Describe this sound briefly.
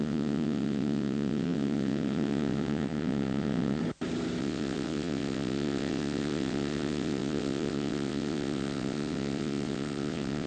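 Fire engine's motor running steadily, driving its pump to supply the hose lines, a constant hum with several held tones.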